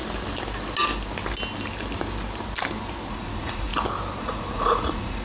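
Close-miked eating sounds: a mouthful of meringue roll being chewed, with a few sharp clicks and a short clink of a metal fork on a plate. About three and a half seconds in come soft sips of tea from a glass cup.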